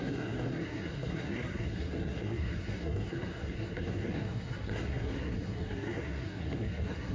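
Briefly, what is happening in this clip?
Freight train passing close by.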